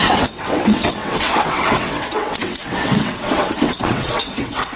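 A Doberman pinscher playing tug on a rope toy: the dog's play noises and its claws scrabbling on a hardwood floor, in irregular bursts with sharp clicks.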